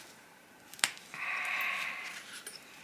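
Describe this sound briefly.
Pressure flaking a stone disc with an antler tine: sharp clicks and snaps as small flakes pop off its edge, irregularly spaced, with a little scraping of the tool on the stone between them.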